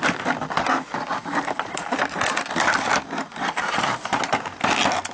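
Clear plastic blister tray of an action figure's packaging being handled, crackling and crinkling irregularly with many sharp clicks.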